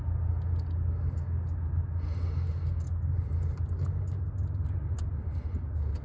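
A steady low hum with a few faint, scattered clicks and rustles as a hand works the knock sensor's plastic wiring connector and harness, deep under the engine's intake manifold.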